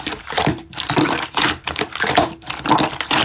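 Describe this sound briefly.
Clear blue glitter slime being squeezed and pressed by hand, giving a quick, uneven run of sticky clicks and pops.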